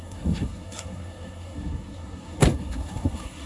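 The door of a 2018 Chevy Tahoe shut with one solid thud about two-thirds of the way through, over a steady low rumble.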